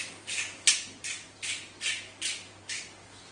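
Black pepper being dispensed over the food in a run of short, evenly spaced strokes, about nine of them at two to three a second, stopping about two and a half seconds in.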